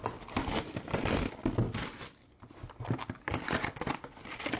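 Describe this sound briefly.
Plastic wrapping and foil trading-card pack wrappers being handled, crumpled and torn open by hand.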